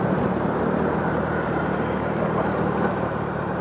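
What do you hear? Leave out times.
Motorcycle engine running steadily while riding in street traffic, with wind and road noise.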